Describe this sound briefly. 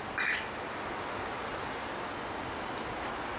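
Insects chirping steadily in a high, rapidly pulsing trill over faint outdoor background noise.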